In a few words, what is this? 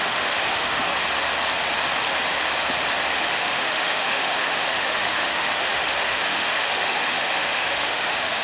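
firework fountain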